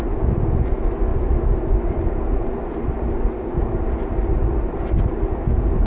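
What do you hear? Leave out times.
Steady low rumbling background noise with a faint steady hum, with no distinct events.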